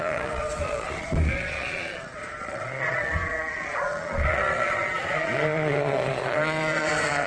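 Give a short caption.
A barnful of Poll Dorset ewes and lambs bleating at feeding time, many overlapping calls at once with no break. A few dull thumps sound now and then.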